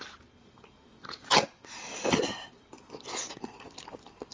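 Marrow being sucked out of a hollow section of cooked bone held to the lips: two loud slurps, about one and a half seconds in and just after two seconds, then a softer one about three and a half seconds in.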